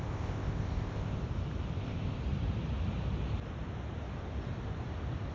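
Wind buffeting the microphone over a steady wash of ocean surf, with a slight drop in level a little past the middle.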